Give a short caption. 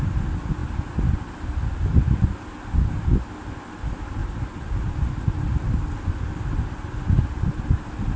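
Steady background hum and hiss with irregular low rumbling, like air moving across a microphone.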